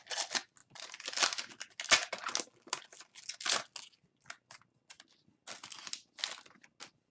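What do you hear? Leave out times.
An Upper Deck hockey card pack wrapper being torn and crinkled by hand: a run of irregular ripping and rustling.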